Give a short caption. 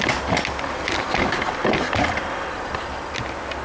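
Handling noise: scattered light clicks and knocks.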